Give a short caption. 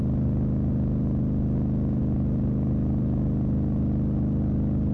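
Triumph Scrambler 1200 XC's 1200 cc parallel-twin engine and exhaust running steadily at road speed, loud and close.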